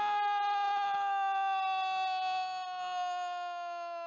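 A man's voice holds one long, loud shouted 'Suuu', a commentator's drawn-out goal call. The note stays steady and sinks slowly in pitch.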